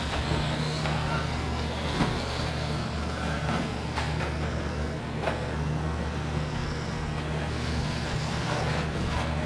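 Electric RC buggy's brushless motor whining, its pitch rising and falling with the throttle as the car laps the track. There are a few sharp clacks along the way, over a steady low hum.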